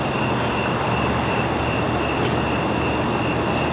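Crickets chirping: a steady high trill with a higher chirp repeating about twice a second, over a low background hiss.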